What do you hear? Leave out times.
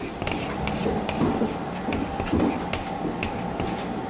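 Classroom room sound: scattered light clicks and taps over faint murmuring voices and a steady low hum.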